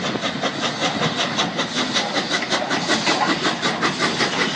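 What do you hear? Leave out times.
Steam locomotive Flying Scotsman, an LNER A3 Pacific, approaching and passing with its train: a rapid, even rhythm of exhaust beats and wheel clatter that grows steadily louder.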